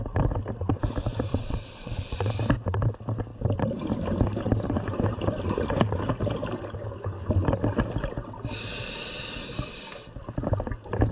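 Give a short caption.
Scuba diver breathing through an open-circuit regulator underwater.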